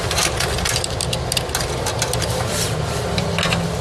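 Irregular clicks and taps of a 2.5-inch SSD and its SATA cables being handled and plugged in inside a PC case, with one louder knock near three and a half seconds in.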